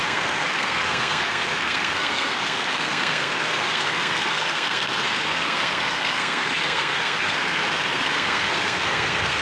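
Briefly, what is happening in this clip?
Heavy rain pouring down on a waterlogged street: a steady, dense hiss with scattered drop ticks.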